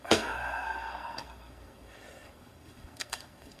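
A man's voiced, breathy 'ahh' of satisfaction right after a swig of beer, starting suddenly and fading over about a second. Two or three short clicks follow near the end.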